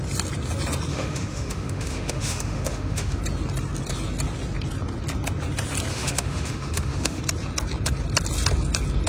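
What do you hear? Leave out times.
Small dry clicks and crackles, scattered irregularly, from a golden snub-nosed monkey peeling a boiled egg's shell with its fingers and eating, over a steady low rumble.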